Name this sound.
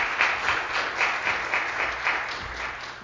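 applause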